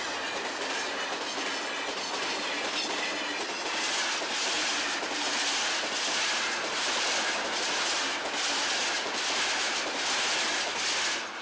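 Passenger train passing close by at speed: loud, steady wheel-on-rail noise with a regular clickety-clack of the wheels over the rail joints. It fades as the last coach goes by near the end.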